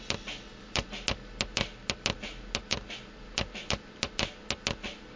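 A recorded kick-drum trigger track played back: a string of sharp, dry clicks and ticks with no drum tone, spaced unevenly in the drummer's kick pattern and often in quick pairs. Each click marks one kick hit, the raw trigger signal that is to be turned into MIDI and replaced with a sampled kick.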